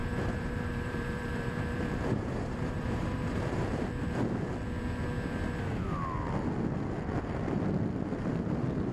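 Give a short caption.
Electric motor and propeller of a Quanum Observer FPV plane running at a steady part throttle in flight, a whine over rushing wind noise.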